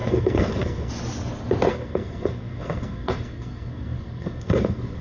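Small plastic clicks, taps and knocks as hands handle and turn two plastic transforming robot action figures standing on a cardboard box. There is a louder knock near the end.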